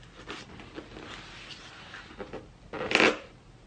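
A plastic knife scratching and sawing at packing tape on a cardboard presentation box, with small scrapes and clicks and one louder rasp a little over two and a half seconds in.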